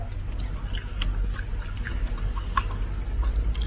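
Raccoon chewing a dog biscuit at close range: irregular small crunching clicks, over a low steady rumble.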